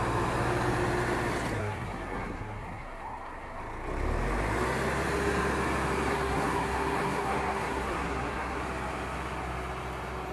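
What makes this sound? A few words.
engine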